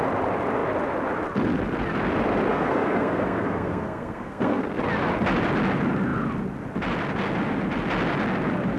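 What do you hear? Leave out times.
Battle sound of an artillery barrage: a continuous loud rumble of artillery fire and explosions, broken by many irregular sharp shots and blasts.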